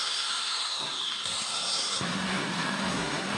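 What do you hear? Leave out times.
Electric angle grinder cutting and grinding a motorcycle valve's steel stem tip.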